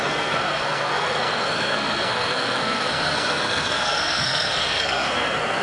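Radio-controlled scale model Swiss Army Saurer truck driving slowly, with a steady engine-like sound such as an RC truck's sound module gives, over a constant hiss of background noise.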